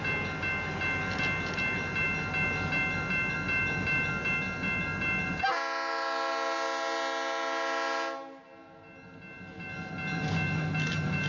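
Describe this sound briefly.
Bay Colony Railroad diesel locomotive approaching, its rumble swelling after a fade-in.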